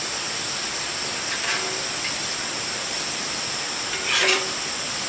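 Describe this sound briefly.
Steady, high-pitched chorus of insects chirring.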